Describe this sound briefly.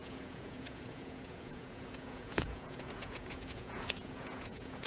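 Handling noise from a small coated-canvas wallet turned and squeezed in the hands: faint rubbing, and four short sharp clicks or taps.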